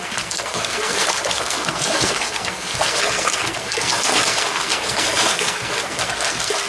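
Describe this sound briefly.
Water trickling and lapping close by, with many small crackling drips and light knocks as sea kayaks are slid in and boarded at the water's edge.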